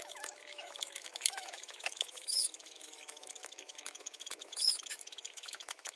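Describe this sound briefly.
TIG welding arc on a titanium exhaust header pipe.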